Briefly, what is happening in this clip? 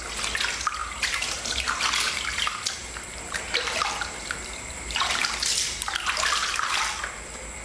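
Water splashing and dripping as a hand scoops water from a plastic basin and pours it over a newborn monkey, coming in several separate splashes.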